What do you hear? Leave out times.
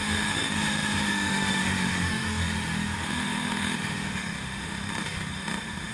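Racing kart engine running hard on a dirt oval, heard from the kart's onboard camera.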